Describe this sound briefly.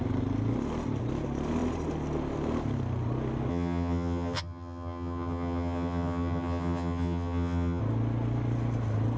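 Kymco 300 quad's engine running on a rough trail, its note rising and falling with the throttle, over rattling of the machine.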